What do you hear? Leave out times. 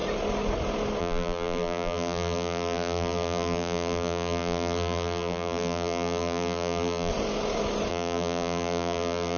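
Compressed-air spray gun hissing steadily as it sprays wood finish onto a timber bed frame, over a steady hum. The high part of the hiss drops out briefly a few times.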